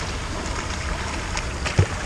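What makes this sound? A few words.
waves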